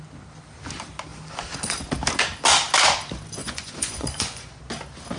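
A cat pouncing and scrabbling on bedding while playing with a string toy: scattered taps and light thumps, with two loud rustling swishes close together about three seconds in.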